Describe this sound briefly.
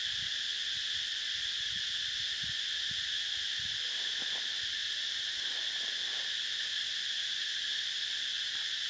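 Steady, unbroken chorus of insects: a high, shrill drone that holds the same level without rising or falling.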